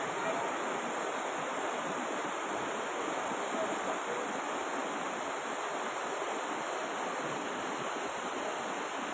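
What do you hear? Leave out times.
Muddy floodwater rushing in a torrent down a street, a steady, unbroken rush of fast-moving water.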